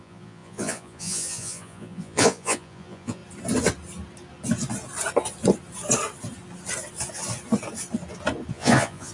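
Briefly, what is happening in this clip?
A cardboard box being cut open with a small blade and its flaps pulled back.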